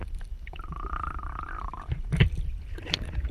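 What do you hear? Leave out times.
Shallow seawater sloshing and gurgling around a waterproof camera held at and just under the surface, a steady muffled low rumble broken by sharp splashes as water slaps the housing.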